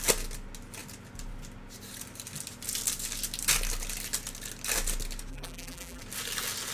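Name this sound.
card pack wrapper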